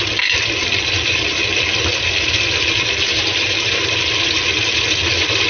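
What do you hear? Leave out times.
Spiced mutton and masala sizzling as they fry in an open aluminium pressure cooker.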